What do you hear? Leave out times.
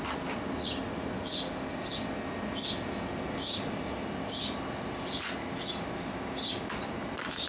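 Outdoor background.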